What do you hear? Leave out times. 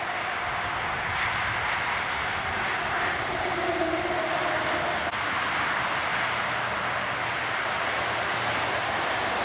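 Steady motorway traffic noise: cars and lorries rolling past at speed, a constant rush of tyres and engines with no single pass standing out.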